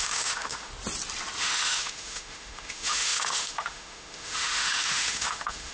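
Red plastic berry picker (blueberry rake) combing through low blueberry shrubs. It makes about four brief rustling, scraping strokes through leaves and twigs, with a few light clicks partway through.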